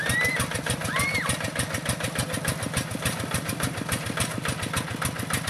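Kubota RD85 single-cylinder diesel of a hand tractor running steadily under load, a rapid even chugging, as it drives the cage wheels through wet paddy mud.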